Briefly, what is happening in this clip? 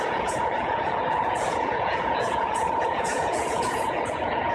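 BART rapid-transit car running at speed: a loud, steady rumble and hiss of wheels on track.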